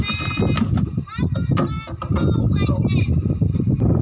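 Indistinct voices from a film playing in the background, pitch sliding up and down, over a steady low rumble.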